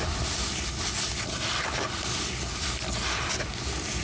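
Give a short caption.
Dry black sand crumbled and squeezed between gloved hands: a continuous gritty hiss of rubbing, falling grains with scattered sharper crunches.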